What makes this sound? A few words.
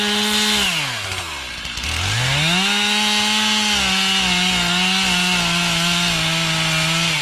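chainsaw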